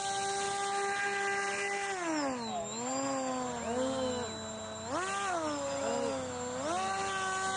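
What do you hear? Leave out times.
Model hovercraft motors and fans whining at a steady high pitch.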